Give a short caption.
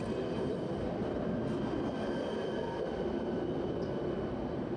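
ČD class 471 CityElefant double-deck electric multiple unit pulling away and passing close by, with a steady motor hum and wheels squealing on the rails.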